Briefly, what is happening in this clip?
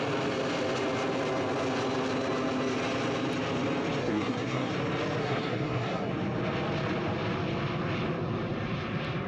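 Embraer E195 airliner climbing out after takeoff, its twin turbofan engines growing louder as it passes close overhead. A high fan whine slowly falls in pitch, over a rushing jet roar with a sweeping, phasing swoosh that dips and rises.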